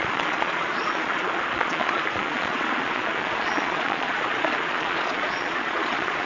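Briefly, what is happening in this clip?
River water flowing, a steady rushing noise.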